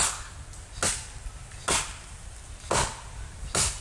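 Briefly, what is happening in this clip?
Chopping blows of a hand blade cutting into a palm tree high up.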